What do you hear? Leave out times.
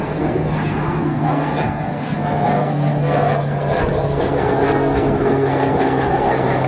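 Beechcraft T-6 Texan II's PT6A turboprop engine and propeller passing low on landing approach, with gear down.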